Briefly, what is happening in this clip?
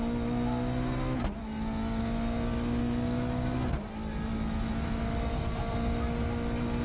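Renault Clio Williams rally car's four-cylinder engine heard from inside the cabin at full throttle. The pitch climbs through each gear and drops sharply at each of several quick upshifts.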